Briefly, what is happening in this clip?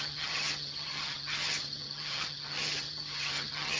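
Straight razor stropped on a red latigo leather hanging strop for finishing.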